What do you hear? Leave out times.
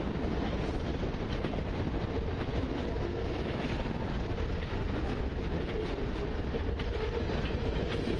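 Freight cars of a long mixed freight train rolling past: a steady rumble with the clatter of steel wheels on the rails, unchanging throughout.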